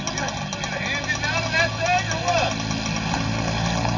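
A vehicle engine idling steadily, with indistinct talking over it from about one to nearly three seconds in.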